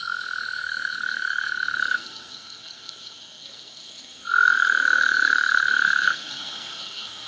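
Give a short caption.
A frog trilling at night.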